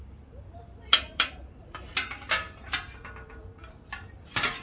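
Kitchenware being handled: a run of about eight sharp clinks and knocks, the loudest a little over a second in.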